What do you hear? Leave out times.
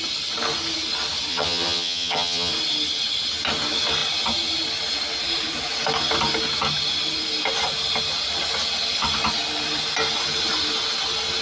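Wooden spoon stirring chunks of potato and eggplant in an aluminium pot, with a steady sizzle from the frying vegetables and scattered sharp clicks and knocks of the spoon and pieces against the pot.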